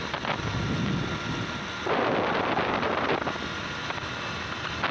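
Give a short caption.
Wind rushing over the microphone of a moving motorbike.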